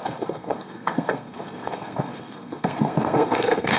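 Packaging being handled: scattered taps, knocks and rustles as the hookah home's pieces are unpacked from their styrofoam wrapping. A sharp knock comes at the start and a louder scrape near the end.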